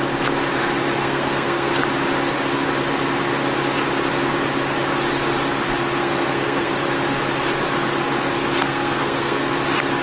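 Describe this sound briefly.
Steady machine hum of kitchen equipment, like a fan or cooling unit, with a few scattered light clicks of a knife meeting a plastic cutting board as strawberries are sliced.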